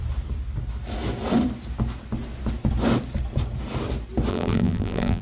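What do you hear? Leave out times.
Fingers pressing and smoothing buttery chocolate-cookie crumbs into the base of a metal springform pan: faint, irregular rubbing and patting strokes with small taps.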